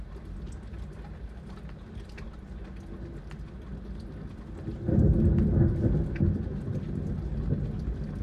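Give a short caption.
Heavy rain falling steadily.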